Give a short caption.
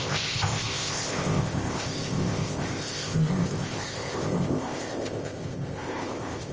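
Automatic car wash heard from inside the car.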